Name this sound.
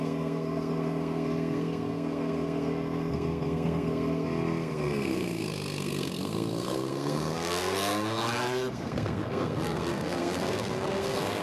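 car engine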